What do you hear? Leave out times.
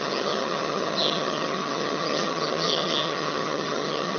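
Short, high chirps repeated irregularly, like a small bird chirping, over a steady mechanical hum.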